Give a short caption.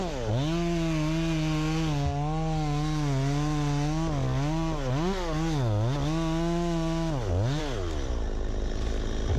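Chainsaw revving and cutting into dry cedar wood.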